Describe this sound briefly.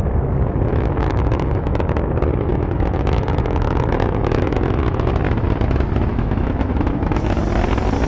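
Falcon 9 first stage's nine Merlin engines in flight.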